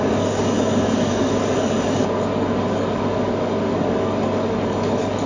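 Steady low hum with a faint hiss in a kitchen, and a faint high whine that cuts off about two seconds in.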